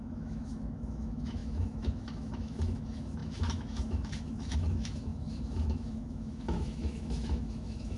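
Light clicks and knocks of glass reagent bottles and a plastic pipette being handled on a lab bench, a few seconds apart, over a steady low hum.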